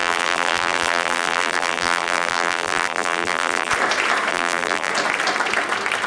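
Audience applauding, a dense, steady clapping from a room full of people.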